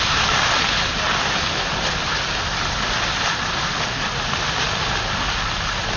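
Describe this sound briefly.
Wind buffeting the microphone while skiing down a slope, a heavy low rumble over the steady hiss of skis sliding on snow.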